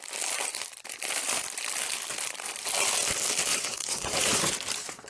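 Thin clear plastic wrap crinkling and rustling as hands open the bag around a rolled bundle of diamond-painting drill packets, busiest about halfway through.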